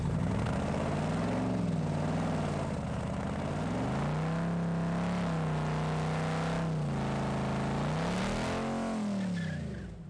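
L83 5.3-litre V8 in a swapped Mazda revving hard at the drag-strip start, stalled up against a tight torque converter. The engine note climbs and dips, holds steady for a few seconds, rises once more, then falls away near the end as the car leaves the line.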